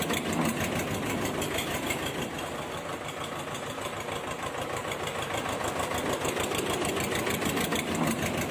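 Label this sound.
tractor engine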